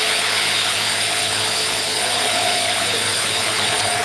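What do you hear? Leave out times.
Radio-controlled model helicopter in flight: a steady whine of its motor and spinning rotor blades, holding a fairly even pitch with small swells in level as it manoeuvres.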